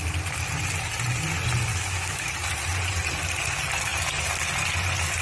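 A steady low machine hum with a faint steady high whine above it.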